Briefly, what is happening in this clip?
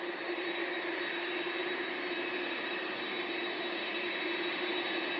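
Distant jet airliner taking off, a steady, even engine noise.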